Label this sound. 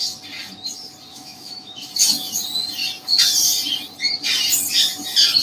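surgical suction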